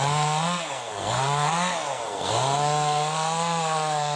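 New West 588 two-stroke chainsaw revved hard three times, its pitch jumping up, holding high and falling back between throttle openings.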